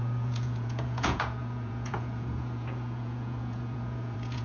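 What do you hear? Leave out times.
Steady low electrical hum.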